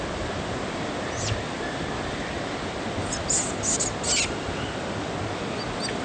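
Steady outdoor rushing noise, with a few short, high chirps about one and a half seconds in, a quick cluster of them around the middle, and one more near the end.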